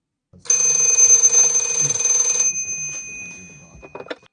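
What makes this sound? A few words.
telephone bell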